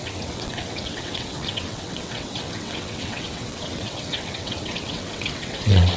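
Sardines in a coconut gravy simmering in a pan, faint bubbling with small scattered pops. A brief low thump about five and a half seconds in.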